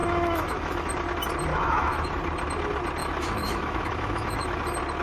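Tractor engine running steadily at idle with a low rumble.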